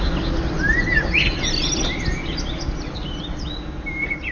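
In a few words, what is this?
bird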